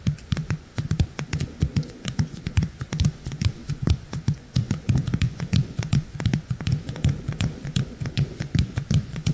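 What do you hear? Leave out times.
Youkai kemuri toy: fingertips coated with its sticky resin are pressed together and pulled apart again and again right at a binaural dummy head's ear.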